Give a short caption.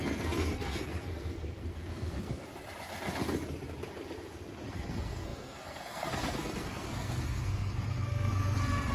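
A train rolling past, with a steady heavy rumble and clatter of wheels on the rails, a few sharp clanks and faint wheel squeals.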